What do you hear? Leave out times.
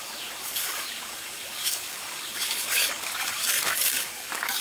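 Hand bricklaying with a steel trowel.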